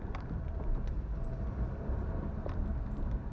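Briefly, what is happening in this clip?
A car's engine and road noise heard from inside the cabin as it pulls away from a stop and turns, a low rumble that comes in suddenly and slowly grows louder, with a few faint light clicks.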